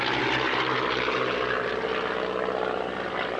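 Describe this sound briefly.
Piston-engined propeller aircraft flying past.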